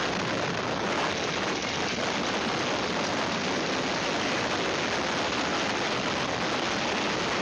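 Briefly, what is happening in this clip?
Ural motorcycle's flat-twin engine running steadily on the move, largely buried under loud, steady wind rush on the microphone.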